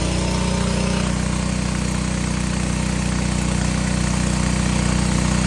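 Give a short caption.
Small gasoline engine of a portable trash pump running steadily, pumping water out of a sunken boat.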